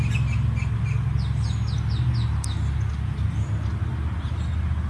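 Songbird chirping outdoors: a quick run of five or six short high notes, each sliding downward, with a few scattered chirps around it. A steady low hum runs underneath, and there is one sharp click about halfway through.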